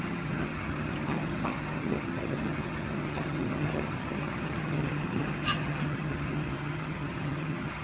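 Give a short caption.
Shantui DH17C2 crawler bulldozer's diesel engine running steadily as it works, with a few sharp clicks.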